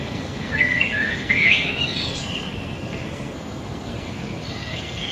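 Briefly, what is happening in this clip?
Outdoor ambience of high-pitched chirping animal calls in scattered clusters over a steady background hiss.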